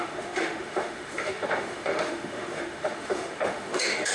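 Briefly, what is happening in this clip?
Old spring-loaded scissor-arm desk microphone stand being handled and adjusted. It gives an irregular run of metal clicks and knocks, each with a brief metallic ringing from its springs.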